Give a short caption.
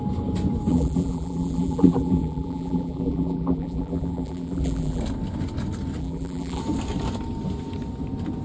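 Passenger train rolling out of a station, heard from inside the carriage: a steady rumble of wheels on track with scattered light clicks, and a thin whine slowly rising in pitch as the train gathers speed.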